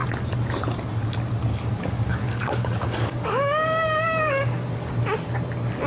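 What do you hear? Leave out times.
Newborn Boxer puppy crying.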